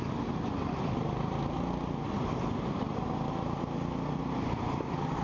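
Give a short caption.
Go-kart engine running at full throttle, heard from onboard the kart: its pitch climbs steadily for a long stretch.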